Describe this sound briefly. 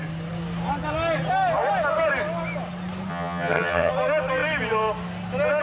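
A man's voice speaking loudly in stretches through a microphone, over a steady, unbroken engine hum.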